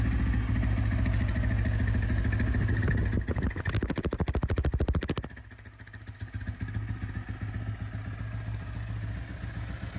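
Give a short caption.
Motorcycle single-cylinder engine running loud through a free-flowing tin 'toruna' exhaust.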